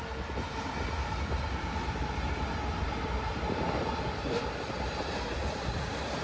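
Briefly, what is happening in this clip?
Union Pacific freight train passing with GE diesel locomotives in the lead.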